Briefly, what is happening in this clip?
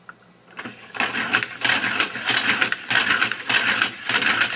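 3D-printed plastic partial-pinion and double-rack mechanism turned by hand, the pinion meshing alternately with the upper and lower racks to drive the yoke and slider back and forth.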